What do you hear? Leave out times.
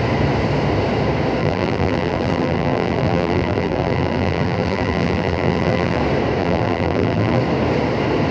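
Steady running noise of a JR 221-series electric train heard from inside the passenger car: wheels on rail with an even rumble and a faint steady high whine, the train running at reduced speed.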